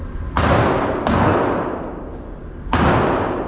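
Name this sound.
gunshots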